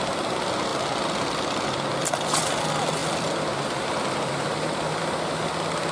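Fishing boat engine running steadily with a low hum under a continuous wash of waves, with two brief sharp knocks a little under two and a half seconds in.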